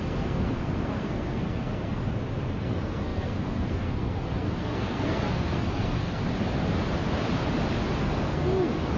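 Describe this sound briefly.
Heavy surf breaking and washing over a rocky shore at high tide: a continuous rush of churning water that swells several times as bigger waves break. Wind buffets the microphone underneath.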